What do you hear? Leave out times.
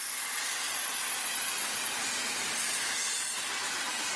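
Intermodal freight cars of a Florida East Coast train passing at speed: a steady, loud noise of steel wheels running on the rails.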